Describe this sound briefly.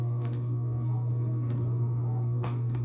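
Dishwasher running in the background, a steady low hum, with frequent light clicks and taps from cardboard flash cards being handled and flipped.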